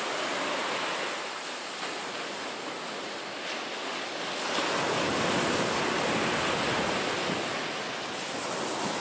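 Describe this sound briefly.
Ocean surf breaking and washing up the beach as a steady rushing wash.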